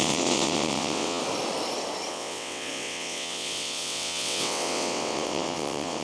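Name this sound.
waves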